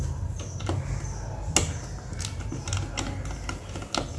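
Precision screwdriver working a tiny screw out of a plastic mouse shell: scattered light clicks and ticks of the bit and plastic, with a sharper click a little under two seconds in, over a low steady hum.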